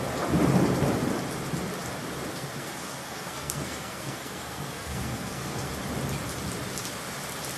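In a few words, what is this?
thunderstorm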